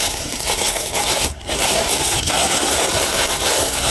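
Packaging crinkling and rustling as it is handled and pulled open by hand, a steady rough noise with a short pause about one and a half seconds in, getting louder near the end.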